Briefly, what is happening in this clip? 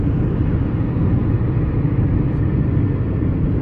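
Steady road noise inside a moving car's cabin at highway speed: tyres and engine running evenly, with no bumps or changes.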